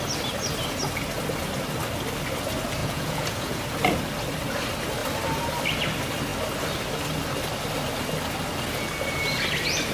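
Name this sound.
hiss and birds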